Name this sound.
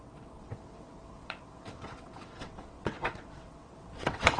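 powder container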